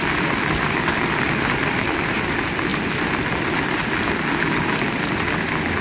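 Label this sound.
rain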